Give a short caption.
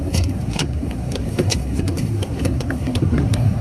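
A car's engine and road noise heard from inside the cabin.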